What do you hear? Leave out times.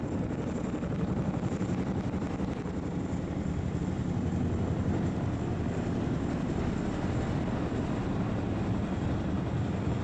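CH-47 Chinook tandem-rotor helicopter flying in low and descending, its rotors and turbine engines making a loud, steady chopping noise.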